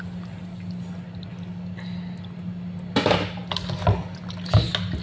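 Spoon stirring cooked macaroni into a thick creamy sauce in a metal pot: a wet squelching stir about three seconds in, then several sharp clacks of the spoon against the pot, over a steady low hum.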